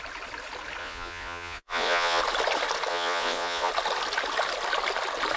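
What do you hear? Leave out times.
Shallow forest stream running over rocks, a steady rush of water.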